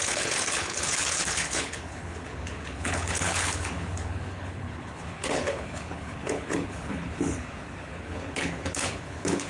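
A spoon stirring oats and milk in a metal cooking pot, knocking and clinking against the pot's sides in scattered sharp clicks, after a rustle at the start.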